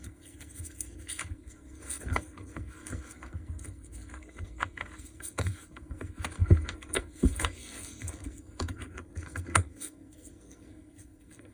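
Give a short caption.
Plastic housing parts and small pieces of a DeWalt DCH333 cordless hammer drill being handled during disassembly: scattered light clicks and taps.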